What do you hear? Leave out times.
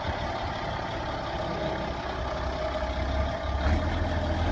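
SAME Drago tractor's air-cooled diesel engine running at low revs as the tractor is driven slowly.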